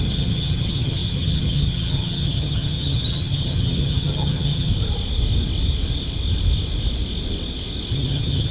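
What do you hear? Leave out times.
Steady chorus of insects, crickets or katydids, trilling high and continuously.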